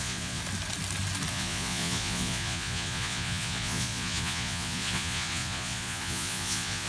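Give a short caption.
Trout and foil-wrapped food sizzling on a gas grill: a steady hiss with scattered small crackles, over a low steady hum.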